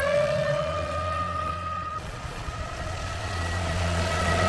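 Whine of a DIY 48-volt, 10 kW electric outboard motor driving the boat: its pitch rises at the very start as it speeds up, then holds steady. Water rushes along the hull and wake, getting louder near the end.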